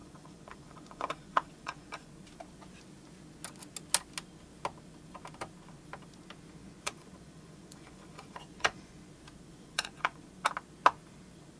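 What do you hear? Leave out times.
Irregular light clicks and taps of hands seating a metal plate and routing wires on the underside of a Technics SL-1200 turntable's tonearm base, over a low steady hum.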